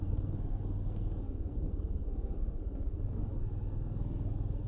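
Motorcycle engine running steadily at low speed on a dirt trail, a constant low rumble with no revving.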